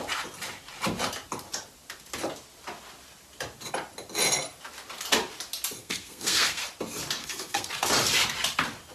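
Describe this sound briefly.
Painted sand-wall (sunakabe) coating being scraped and peeled off a wall panel: irregular scratchy scrapes and crumbling.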